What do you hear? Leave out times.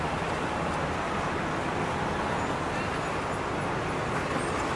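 Steady road-traffic noise.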